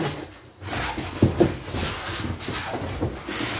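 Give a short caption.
Moulded polystyrene packing blocks rubbing and scraping against each other and against a cardboard box as they are handled and pushed into place.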